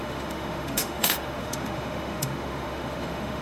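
A few light metallic clicks and clinks of small steel and brass model-engine parts being handled: two sharp ones close together about half a second in, a fainter one about a second later, over a steady low hum.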